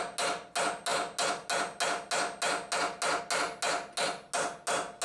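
Hand hammer striking a cape chisel in a steady run of blows, about three a second, each with a short metallic ring, as the chisel cuts a keyway into a cold metal shaft and lifts a curling chip.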